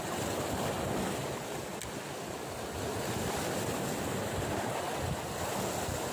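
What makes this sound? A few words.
ocean waves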